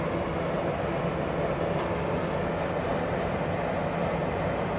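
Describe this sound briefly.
Compressed-air paint spray gun hissing each time its trigger is pulled.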